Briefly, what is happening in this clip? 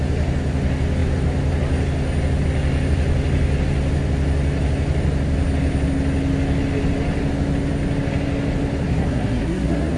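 Scania L94UB Wright Solar bus's nine-litre five-cylinder diesel heard from inside the saloon, pulling and slowly rising in pitch.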